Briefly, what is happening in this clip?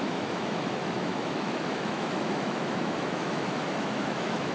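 Ocean surf washing steadily onto the beach and reef, an even rushing hiss with no breaks.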